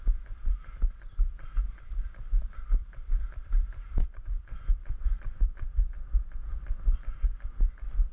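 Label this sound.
footsteps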